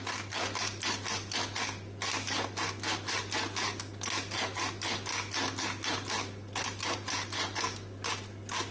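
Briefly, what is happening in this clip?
Hand-twisted pepper mill grinding peppercorns.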